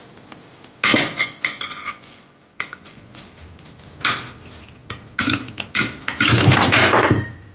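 Clattering and knocking of hard household objects: scattered sharp knocks, then a denser run of clatter near the end.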